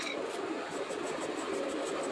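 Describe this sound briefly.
Hand hammer striking glowing chain-Damascus steel on an anvil.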